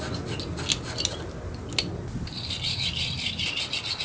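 Wire-brush battery terminal cleaner scraping back and forth, cleaning corrosion off a lead battery post and terminal clamp. The scraping comes in quick strokes with a couple of sharp clicks, then turns to a higher, hissier scrape about halfway through as the terminal clamp is worked on the cleaner's other brush.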